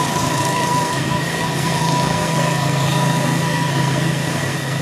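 A steady low mechanical hum with a thin, steady high whine above it.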